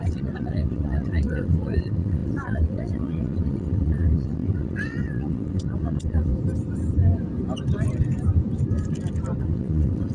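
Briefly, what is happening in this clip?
Steady low engine and airflow noise inside an airliner cabin on final approach. Scattered short voices and high-pitched vocal sounds come through over it.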